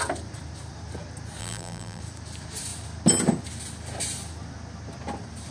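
A turbocharged diesel engine on a 65 kVA generator set running steadily under load, a low even hum. A sharp double knock, like a sheet-metal panel, about three seconds in.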